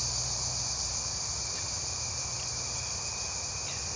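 Steady, high-pitched chorus of insects, such as crickets, with a faint low hum beneath it.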